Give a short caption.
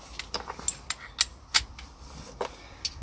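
Scattered light clicks and taps at irregular intervals, from hand tools being handled: a socket, small swivel extension and ratchet being picked up and fitted together.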